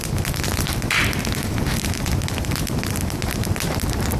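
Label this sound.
fire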